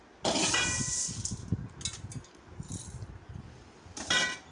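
Dry roasted rice grains rattling and clinking into a steel mixer-grinder jar. A sudden loud spell starts about half a second in, then uneven rattling, and a second short loud spell near the end.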